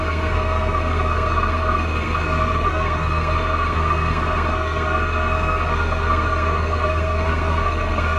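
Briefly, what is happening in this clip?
Three-cylinder diesel engine of a John Deere 1025R compact tractor running steadily while it drives a front-mounted 54-inch snow blower through heavy wet snow, with a steady whine over the engine hum.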